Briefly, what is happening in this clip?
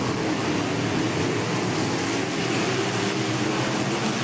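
A pack of B-Mod dirt-track race cars running hard around the oval, their V8 engines loud and continuous, with several engine notes rising and falling as the cars pass through the turns.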